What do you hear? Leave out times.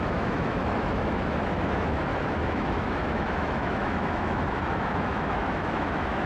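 Jet aircraft engine noise: a loud, steady rush that slowly grows fainter.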